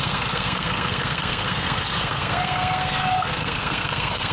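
Motor vehicle engine running nearby, a steady low rumble, with a faint short tone about halfway through.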